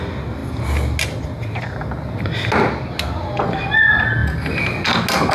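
Washing machine suspension rod handled and worked by hand: a few sharp clicks and clacks from its plastic damper cup and spring on the rod, with a cluster of them near the end. The damper is the faulty part that goes loose once the load's pressure is off and lets the tub bang during spin.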